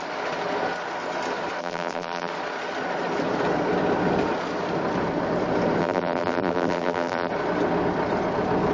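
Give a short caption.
MTZ-82 tractor's four-cylinder diesel engine running steadily, heard from inside the cab with the cab rattling around it.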